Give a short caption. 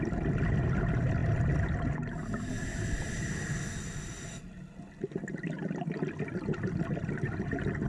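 Scuba diver breathing through a regulator underwater.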